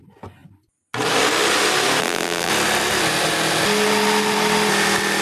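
Electric jigsaw starting about half a second in and cutting through plywood, running loud and steady with small shifts in motor pitch as the blade works.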